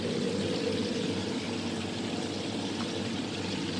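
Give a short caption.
Cauliflower deep-frying in a wok of hot oil: a steady bubbling of the oil.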